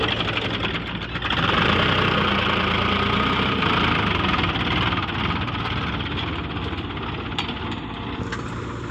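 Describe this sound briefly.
Sonalika tractor's diesel engine running steadily.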